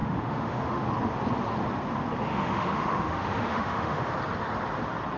Sound effects > Vehicles
cars passing5
Multiple cars driving on a busy wet asphalt road, 10 to 20 meters away. Recorded in an urban setting in a near-zero temperature, using the default device microphone of a Samsung Galaxy S20+.